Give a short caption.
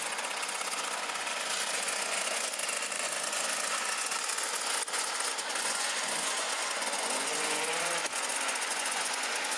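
Several motoball motorcycles' engines revving and buzzing together, pitches rising and falling over and over as the riders manoeuvre around the ball.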